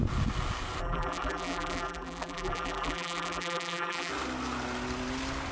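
Tornado RC 16-inch electric toy boat running fast on the water, its 9.6-volt motor giving a steady whine over the hiss of the hull and spray. Wind buffets the microphone in the first half-second.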